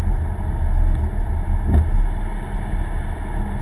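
Steady low rumble of road and engine noise heard from inside a moving car's cabin, with a brief thump about two seconds in.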